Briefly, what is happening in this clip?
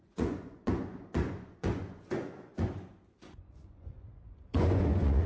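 Plasterboard demolition.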